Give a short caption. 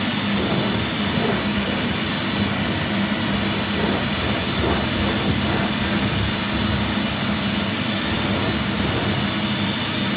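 A 2001 Zelmer Wodnik 5 Profi System (619.5.B51E) washing vacuum cleaner runs steadily while its carpet-washing nozzle is drawn over a rug.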